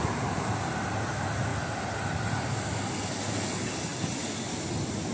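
Small waves breaking and washing up a sandy beach: a steady rushing surf noise, with a low rumble of wind on the microphone.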